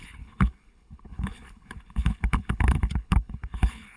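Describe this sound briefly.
Ice axes striking into a frozen waterfall in bursts of repeated sharp blows, with ice scraping and heavy knocks picked up by the body-mounted camera.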